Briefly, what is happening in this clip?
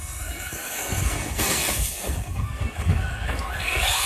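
Traxxas Slash RC short-course truck driving on dirt, its electric motor whining higher as it speeds up.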